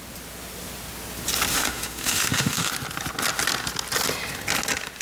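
A folded paper letter being unfolded by hand, crinkling in a run of quick crackles from about a second in until near the end.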